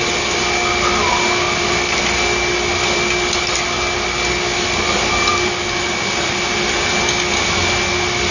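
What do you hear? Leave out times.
Steady workshop machine hum, like a fan or air conditioner.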